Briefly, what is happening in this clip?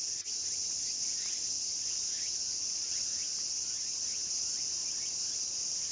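A dense chorus of cicadas in the trees: a steady, loud, high-pitched drone. Short bird chirps come over it now and then.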